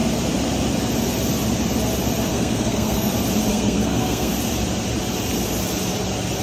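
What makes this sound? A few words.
machinery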